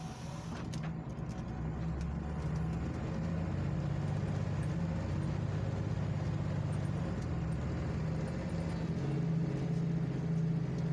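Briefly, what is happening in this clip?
Scania L94UB city bus engine and ZF automatic gearbox heard from inside the rear of the bus while driving.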